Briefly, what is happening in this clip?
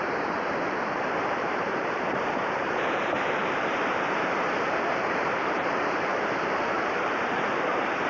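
Whitewater rapids rushing steadily, a continuous river roar close to the microphone.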